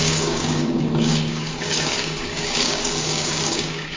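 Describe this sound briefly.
Water squirting in a thin jet from a pin-pricked water balloon and splashing into a tub of water, a steady hiss like a running tap.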